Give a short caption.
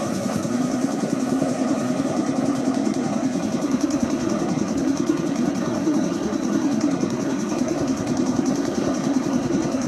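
MH80-C1000 electric air compressor under a 113 series train car running steadily with a fast, even piston beat, charging the brake air supply.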